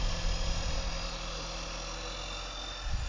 Sound effects > Objects / House appliances
AERORadio-Blue Snowball Microhpnoe, CU Helicopter, RC, Start, Flying, Some Wind Noises, Shut Off Nicholas Judy TDC
An RC helicopter start, flying around with some muffled wind noises and shut off.
around, Blue-brand, Blue-Snowball, fly, helicopter, muffled, rc, shut-off, start, whoosh, wind